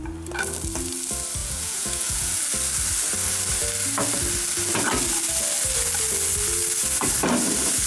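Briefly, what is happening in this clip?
Chopped green onions (negi) frying in sesame oil in a frying pan: a loud, steady sizzle, with a wooden spatula stirring and scraping the pan now and then.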